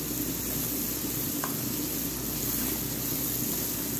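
Shredded cabbage and green capsicum sizzling steadily as they shallow-fry in oil in a nonstick pan, stirred with a spatula.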